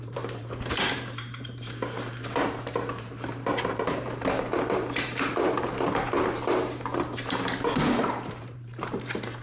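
Rustling, scraping and light taps of cardboard and packing being handled as a boxed power supply in its cardboard holder is lifted out of its packing insert and turned over, with a louder knock about seven and a half seconds in.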